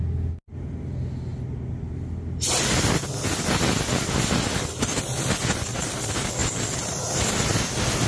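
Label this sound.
compressed air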